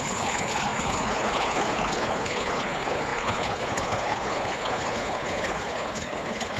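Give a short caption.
Vintage O scale model of a Pennsylvania Railroad GG1 electric locomotive, cast bronze, running steadily around the layout with cast-aluminum passenger cars on three-rail track. It makes a continuous rolling rumble of metal wheels on the rails, with scattered faint clicks.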